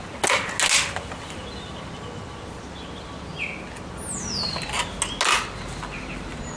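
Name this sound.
air rifle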